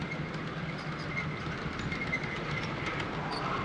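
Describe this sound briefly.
Model train running along its track: wheels clicking over the rail joints over a steady low hum.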